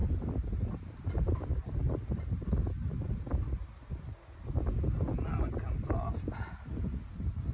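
Rustling of clothing brushing close against the microphone, with scattered clunks and clicks of metal parts as a power steering pump is worked loose and lifted out of an engine bay.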